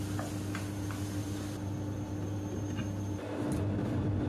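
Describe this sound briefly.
Clinks of a glass lid and utensils against an enamel-coated cooking pot, a few sharp knocks spread through, over a steady mechanical hum.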